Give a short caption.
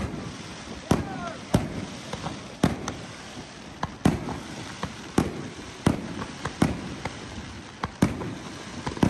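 Fireworks display.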